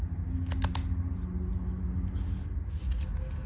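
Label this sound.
hair clipper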